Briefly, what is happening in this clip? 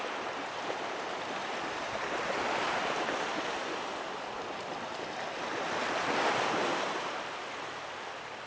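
Ocean waves washing in on a sandy beach.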